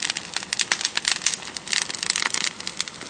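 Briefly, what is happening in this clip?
Wood campfire crackling densely with many sharp pops and snaps.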